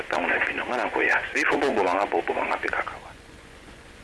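Speech only: a man talking in a thin, phone- or radio-like voice that stops a little after three seconds in.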